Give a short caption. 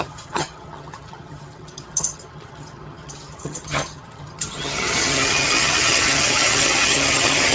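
A few light clicks and knocks of handling.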